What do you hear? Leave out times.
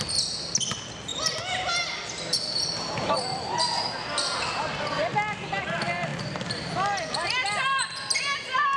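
A basketball bouncing on a hardwood gym floor during play, amid indistinct calls and voices of players and spectators, with many short knocks throughout.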